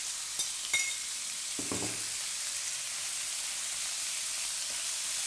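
Pieces of marinated pork sizzling in hot oil with fried shallots in a frying pan as they are tipped in and stir-fried with chopsticks, a steady loud sizzle. Two sharp clicks about half a second in and a soft thud about one and a half seconds in.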